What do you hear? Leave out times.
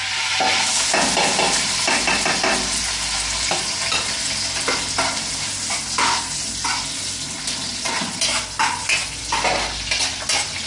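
Food frying in a pan with a steady sizzle while it is stirred, the utensil clicking and scraping irregularly against the pan.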